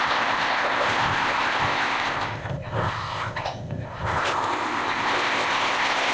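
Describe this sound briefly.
Lionel O-gauge Jersey Central GP9 diesel locomotives running with a train of freight cars. Their motors and gears make a steady whirring rattle, and the wheels clatter over the track. It is loudest as the train passes close.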